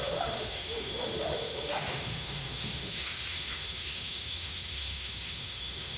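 Water running steadily while a car is washed by hand.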